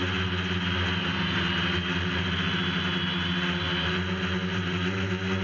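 DJI Phantom quadcopter's motors and propellers running steadily, picked up by the GoPro camera mounted on the drone itself: an even, unchanging hum and buzz.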